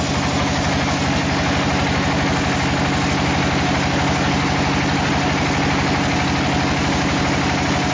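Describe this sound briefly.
Band sawmill running, its wide steel band blade sawing lengthwise through a large log, over the steady hum of the saw's drive. A high hiss from the cut fades briefly a couple of times and comes back.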